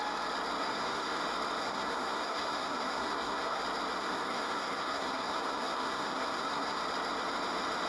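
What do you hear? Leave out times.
Diesel engine sound of an H0 model V60 shunting locomotive, played by its LokSound 5 sound decoder through the model's small speaker.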